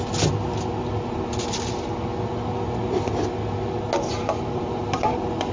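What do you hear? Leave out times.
Aluminium foil crinkling with scattered taps and crackles as a rack of smoked pork spare ribs is handled and laid on it, over a faint steady hum.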